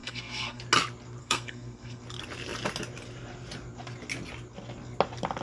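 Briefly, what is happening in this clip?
Scattered clicks, knocks and scrapes of eating utensils: a spoon on a plastic plate and a knife prying open raw oyster shells on a cutting board, with some chewing.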